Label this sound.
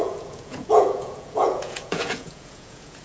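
dog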